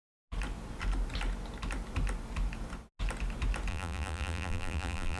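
Computer keyboard keys clicking as menus are stepped through: scattered key presses, then a fast run of taps, several a second, about three seconds in, over a faint low hum. The sound cuts to dead silence briefly twice near the start.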